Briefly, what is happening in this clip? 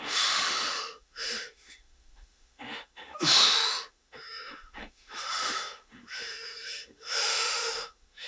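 A man breathing hard from exertion while swinging a clubbell: loud, noisy breaths.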